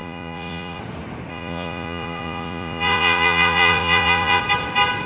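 A vehicle horn honked in a rapid string of about ten short toots, roughly four a second, over steady traffic and rail background. A short hiss comes about half a second in.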